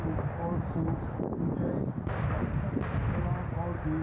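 A steady low rumble from a line of tanks, with a loudspeaker announcer's voice talking faintly over it. Three sharp distant cracks of live gunfire come about one and a half, two and a quarter, and three seconds in.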